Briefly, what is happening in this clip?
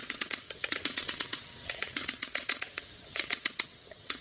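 Collared peccary sounds.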